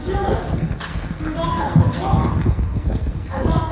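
A voice speaking at a distance, unclear and broken up, over irregular low knocks and taps.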